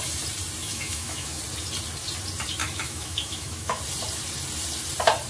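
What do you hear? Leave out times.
Oil sizzling in frying pans on a gas stove, the hiss getting louder in two steps.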